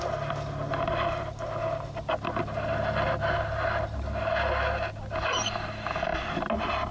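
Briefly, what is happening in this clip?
Scraping and rustling with scattered sharp clicks and knocks.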